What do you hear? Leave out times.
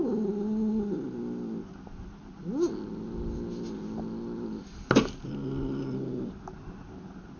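Angry cat yowling.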